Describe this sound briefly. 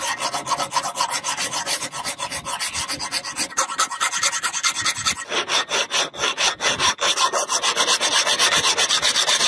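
Handheld rotary tool with a small abrasive bit grinding on a steel blade, its whine rising and falling in pitch as it is pressed on and eased off.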